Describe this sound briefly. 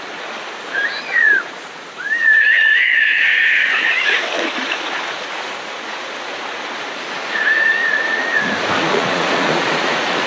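Ocean waves breaking and washing up the beach, swelling and fading, with two bigger surges.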